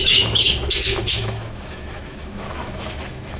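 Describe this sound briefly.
Jacobin pigeon flapping and scuffling as it is handled in a wire cage.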